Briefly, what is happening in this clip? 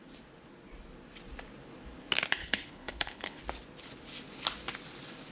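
Tarot cards being shuffled by hand: a run of irregular snaps and flicks.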